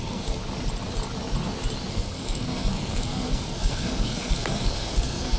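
1910 Marshall portable steam engine running, its single cylinder and valve gear keeping up a steady rhythmic beat over an even hiss. A sharp metallic clink comes near four and a half seconds in.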